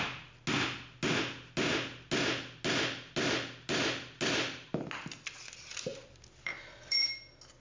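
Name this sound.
mallet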